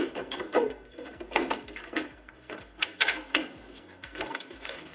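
An equipment housing being handled and hooked into place: an irregular series of hard clicks and knocks, some sharp strikes close together.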